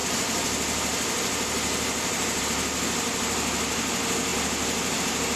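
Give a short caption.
Diesel generator set running loudly and steadily at rated speed on its test run after an AVR swap.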